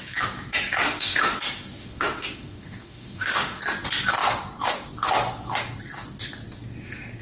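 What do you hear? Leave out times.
Close-up chewing and biting of pickled deboned chicken feet: crisp crunches and wet mouth smacks.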